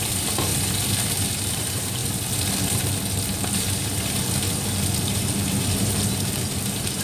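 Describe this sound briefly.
Small pepper-coated fish sizzling in hot oil in a frying pan as they are added one by one; the sizzle dips briefly.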